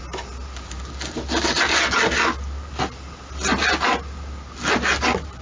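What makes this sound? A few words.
knife cutting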